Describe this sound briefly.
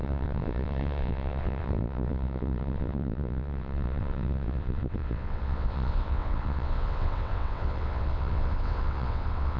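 Boeing 767-300ER's twin turbofan engines spooling up to takeoff power.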